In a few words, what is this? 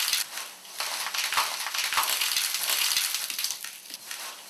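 packing peanuts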